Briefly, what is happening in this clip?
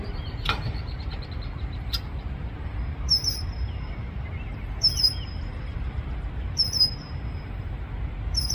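Red-winged blackbird calling.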